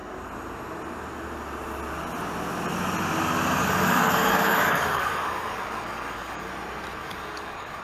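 A 2018 Nova Bus LFS diesel transit bus pulls away from a stop and drives past. Its engine and tyre noise swell to a peak about three and a half to four and a half seconds in, with a rising engine note and a thin high whine, then fade as it goes off down the road.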